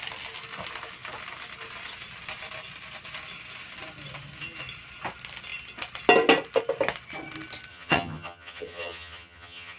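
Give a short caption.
Hot oil sizzling in a frying pan as a fried fish is lifted out with a wooden spatula.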